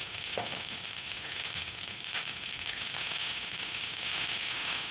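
Hot oil and sautéed vegetables sizzling in a metal wok as cooked rice is tipped in: a steady hiss with many sharp crackles.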